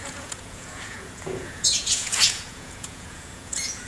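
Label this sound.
bird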